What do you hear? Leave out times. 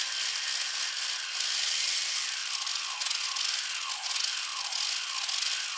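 A 2200 kV brushless motor drives a 3D-printed plastic gearbox and axle. It whines and rattles as the throttle is blipped up and down over and over.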